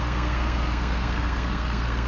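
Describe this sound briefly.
Heavy diesel engine of a JLG 10/55 telescopic handler running under load as it lifts a log, its engine note shifting up and down several times.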